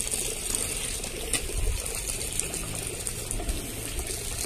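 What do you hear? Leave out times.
Garden hose with a spray nozzle spraying water steadily over plants.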